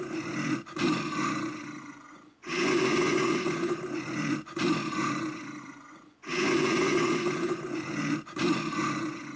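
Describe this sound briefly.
Brown bear roaring.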